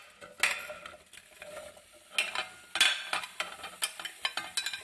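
Chunks of cut apple being pushed off a plate with a metal utensil and dropping into a stainless steel pot: a run of irregular knocks and clatters with scraping in between.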